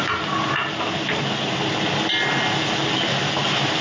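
Chicken and vegetables sizzling in a steel wok while a wooden spatula stirs them, with a few short knocks and scrapes of the spatula against the pan.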